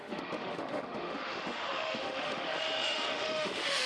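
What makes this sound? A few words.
motorcycle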